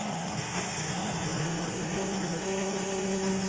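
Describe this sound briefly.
A commutator-fed motor coil driving a Regenerative Acceleration Generator rotor, running steadily at around 1,800 to 2,000 rpm. It gives a steady hum with a strong low tone and several higher whining tones above it.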